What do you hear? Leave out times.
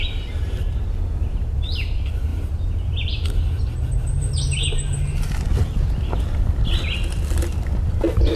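Woodland ambience.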